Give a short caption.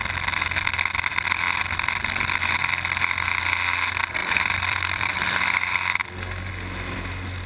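Piston engine and propeller of a small aerobatic plane heard from inside the open-framed cockpit.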